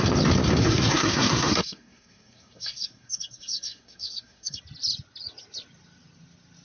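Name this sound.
engine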